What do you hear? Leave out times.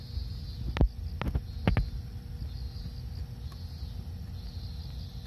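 Insects, crickets or similar, chirring faintly and steadily in repeated high-pitched phrases over a low rumble. A few sharp clicks break in.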